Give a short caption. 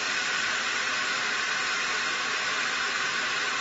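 Hot air rework station blowing a steady hiss of hot air onto a USB-C Thunderbolt connector, melting its solder so the connector can be lifted off the circuit board.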